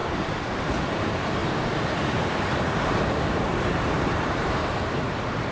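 Steady wash of ocean waves with wind buffeting the microphone.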